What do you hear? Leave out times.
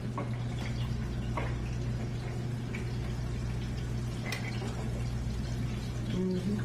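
Steady sizzle of pork chops frying in a skillet, with scattered clicks and knocks of utensils and dishes.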